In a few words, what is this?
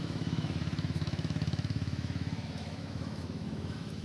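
motorcycle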